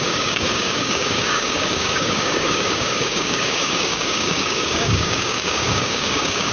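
Steady rushing splash of a mass of fish thrashing and leaping in shallow water inside a hauled-in fishing net.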